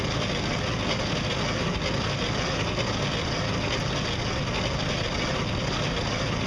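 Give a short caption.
Homemade solar pedal boat under way: a steady rush of water and wake with a low, even hum from the boat's drive.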